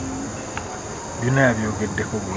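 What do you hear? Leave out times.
Insect chorus of the cricket kind: a steady, high-pitched trill that carries on unbroken.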